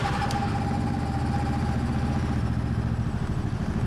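A 2009 Yamaha Rhino 700's single-cylinder engine starts, catching right at the beginning, and settles into a steady, evenly pulsing idle. It is the first run after a stator replacement.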